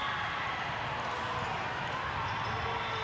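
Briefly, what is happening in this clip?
Echoing din of an indoor volleyball hall: volleyballs struck and bouncing on several courts, with scattered voices.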